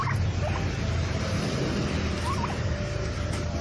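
Domestic turkeys calling as they forage: a few short, rising calls, two close together at the start, another just under a second in and one more about two and a half seconds in, over a steady low rumble.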